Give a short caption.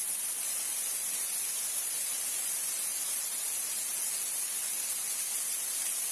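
Heavy rain pouring down steadily on trees and ground, with water streaming off a roof's eave: an even, unbroken hiss.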